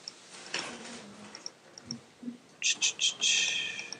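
A few quick computer mouse clicks about three seconds in, in a quiet room, followed by a soft hiss.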